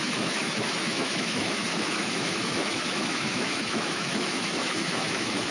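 Floodwater rushing and churning around a waterwheel: a steady, loud rush of white water.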